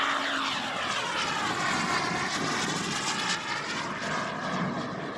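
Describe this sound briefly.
Turbine engine of a model jet (I-Jet Black Mamba 140) running in flight as the jet passes overhead.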